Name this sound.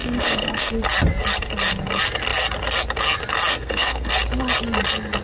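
ratchet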